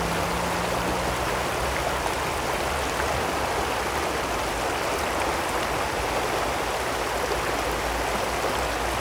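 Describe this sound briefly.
Ak-Buura river water rushing steadily.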